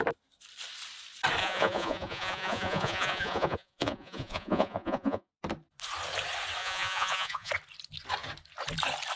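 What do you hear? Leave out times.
Vegetable-prep sounds: water pouring and splashing into a glass bowl of chillies and long beans, cut cabbage dropping and rustling into a plastic tub, and hands swishing salted vegetables through water to rinse the salt off. These come in short takes separated by brief silences.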